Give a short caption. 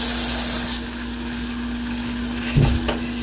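Spinach in a hot stainless steel pot hissing and sizzling as a little water hits it.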